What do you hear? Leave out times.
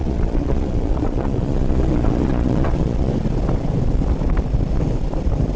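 Motorcycle running at road speed, its engine mixed with wind rushing over the microphone.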